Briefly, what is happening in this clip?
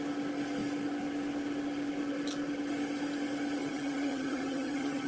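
A steady electric hum at one held pitch, like a small motor or fan running.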